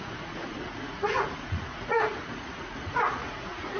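A series of short, high-pitched cries, one about every second, each a brief pitched call rising and falling.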